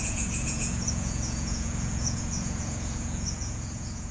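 Insects chirping in a high, rapidly pulsing trill over a faint low steady hum, fading out gradually.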